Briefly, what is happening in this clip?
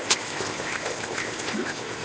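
Water lapping and trickling against a small boat's hull, steady throughout, with scattered small clicks and taps.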